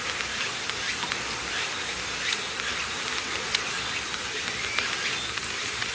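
Insects chirring in a steady high hiss, with several short, higher-pitched surges and a few faint clicks.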